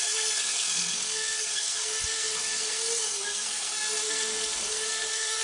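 Handheld rotary buffing tool spinning up, then running at a steady high whine with a hiss as its grinding bit roughens the rubber of a tractor inner tube around the puncture, ready for a patch; it starts winding down at the end.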